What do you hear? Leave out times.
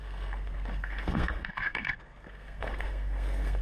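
Rustling and crackling of someone moving about and handling things.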